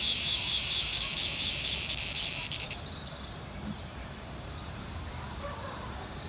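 An insect's loud, pulsing high buzz, about five pulses a second, that cuts off abruptly about three seconds in. Faint background noise follows.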